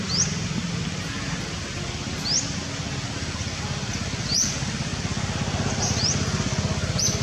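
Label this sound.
bird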